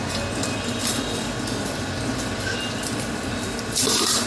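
Low, steady background with handling noise. About four seconds in comes a brief scraping rustle as small frozen chanda fish, not yet thawed, are pulled apart in a steel bowl.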